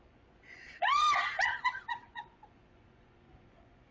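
A woman's high-pitched shriek about a second in, followed by a few shorter squeals that die away within about a second and a half.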